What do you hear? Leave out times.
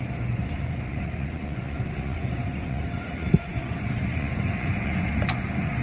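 Automatic car wash machinery running.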